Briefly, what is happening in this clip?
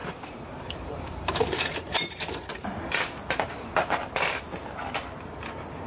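Dishes and cutlery clinking and knocking as a plate and utensils are handled.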